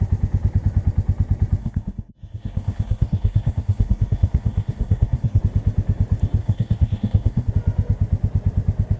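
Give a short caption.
Royal Enfield Meteor 350's single-cylinder engine idling with an even, fast exhaust beat.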